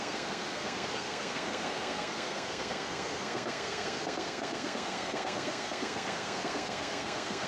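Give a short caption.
A steady rushing noise throughout.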